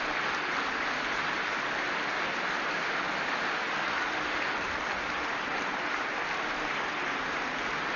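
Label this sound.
applause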